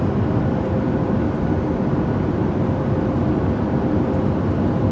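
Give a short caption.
Airliner cabin noise: a steady rush of air from the overhead air-conditioning vents over the aircraft's low, even flight hum, with faint steady tones running through it.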